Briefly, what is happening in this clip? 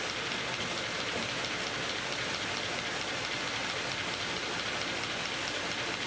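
MBO T49 buckle paper folder running steadily at high speed, feeding sheets through its rollers and belts and letter-folding them: a continuous, even mechanical rattle with no pauses.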